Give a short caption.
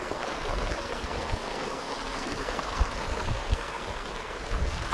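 Canal water flowing, a steady continuous rush, with a few brief low rumbles.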